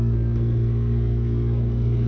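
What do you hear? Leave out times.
Toyota MR2 Turbo's 3S-GTE turbocharged four-cylinder engine running steadily at a raised idle, heard from the driver's seat. After the ECU's leaking capacitors were replaced.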